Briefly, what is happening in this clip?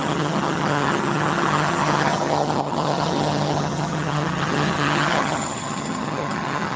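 Street traffic noise: vehicle engines running and passing, a steady rumble and hiss whose character shifts several times.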